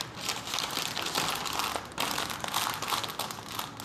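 Florist's wrapping sheets crinkling and rustling irregularly as they are folded and gathered by hand around a bouquet.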